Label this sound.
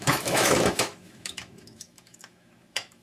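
power drill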